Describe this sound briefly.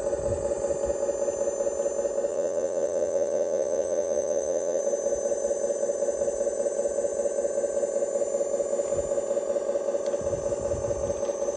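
Scale RC Iveco tipper truck's hydraulic tipping system running as the telescopic ram lifts the loaded bed.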